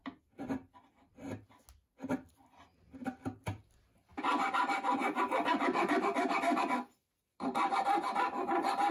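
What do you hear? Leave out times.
Hand tools cutting into the hardwood block of a banjo neck heel.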